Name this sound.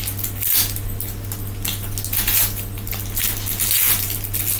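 packaging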